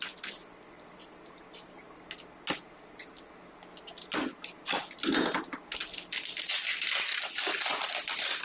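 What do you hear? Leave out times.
Panini Prizm basketball card pack wrappers being torn open and crinkled in three long bursts, with sharp clicks of trading cards being flicked and shuffled in the hands between them.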